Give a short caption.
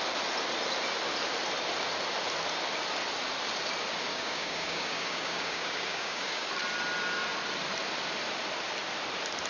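H0-scale model train running along the layout track: a steady rushing noise of wheels on rails.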